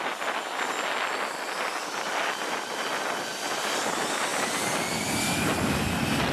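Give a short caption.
Airbus A320-214's CFM56 jet engines running as the airliner turns on the runway, with a thin whine that rises in pitch, under heavy wind noise on the microphone.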